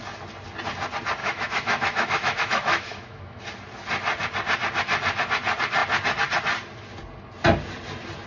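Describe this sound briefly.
Soapy kitchen sponges squeezed and rubbed together by hand in a tub of dish-soap suds: wet squelching strokes.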